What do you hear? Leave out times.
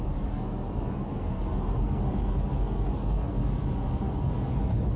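Car driving through a highway tunnel: steady road and engine noise with a low rumble, broken by a few brief thumps.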